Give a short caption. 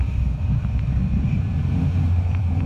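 Jet ski engine running at speed, a steady loud low drone, with wind buffeting the microphone.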